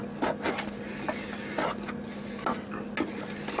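A small metal tin being handled and its lid opened: a few light metallic clicks and scrapes over soft rustling, the sharpest click about two-thirds of the way through.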